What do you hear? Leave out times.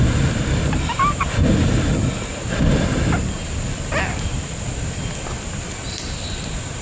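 Steady high-pitched drone of forest insects, with scattered rustling and light knocks of handling or movement.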